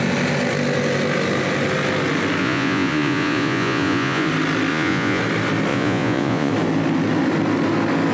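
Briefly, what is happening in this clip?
A pack of dirt-track racing karts with single-cylinder four-stroke clone engines running hard together as they lap the track, a steady overlapping engine drone.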